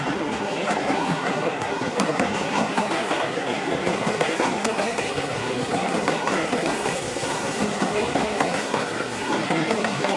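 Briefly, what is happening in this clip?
Seibu 6000-series electric commuter train pulling into the station: loud wheel and running noise with scattered knocks.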